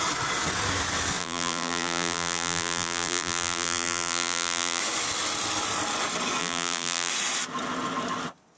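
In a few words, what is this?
band saw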